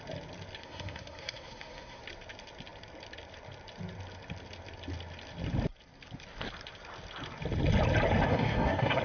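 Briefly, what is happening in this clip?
Scuba diver's regulator exhaust bubbles heard underwater.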